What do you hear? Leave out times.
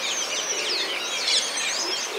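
Morning chorus of many birds chirping and calling over one another, with crows cawing now and then.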